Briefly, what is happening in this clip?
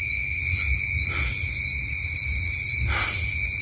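Crickets calling in a steady night-time chorus, several unbroken high tones at once, fairly faint.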